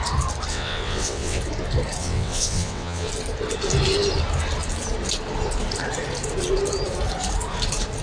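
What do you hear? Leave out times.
Domestic hens clucking softly now and then.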